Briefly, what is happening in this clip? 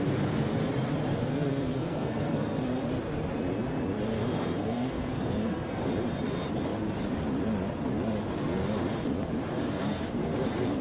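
A pack of hard enduro dirt bikes running together off a mass start.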